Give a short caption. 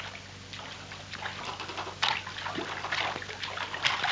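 Water splashing in a shallow river as a person wades in: a handful of separate, irregular splashes.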